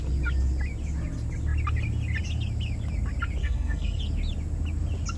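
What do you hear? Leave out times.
A flock of Rhode Island Red hens clucking, many short, quick calls overlapping as they peck at feed, over a steady low rumble.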